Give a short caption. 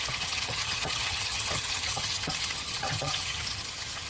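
Potato slices sizzling in oil in a nonstick frying pan while a wooden spatula stirs them, with scattered scrapes and knocks.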